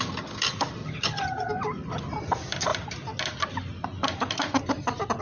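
Chickens clucking. There are many sharp clicks and taps throughout, bunched most thickly late on, and one short bending call about one and a half seconds in.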